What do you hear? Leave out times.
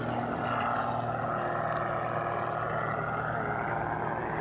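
Aerobatic Pitts Special biplane's piston engine and propeller droning through a looping manoeuvre, the pitch shifting as it climbs and turns.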